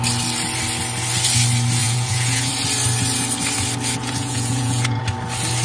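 Sandpaper hissing against a wooden goblet spinning on a wood lathe, over the steady hum of the lathe motor. The hiss starts abruptly and lets up briefly about five seconds in.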